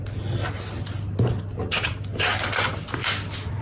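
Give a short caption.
Blue cardstock being folded and creased by hand along its lines: irregular crackling, scraping and tapping of stiff card as folds are bent and pressed flat. A faint steady low hum lies underneath.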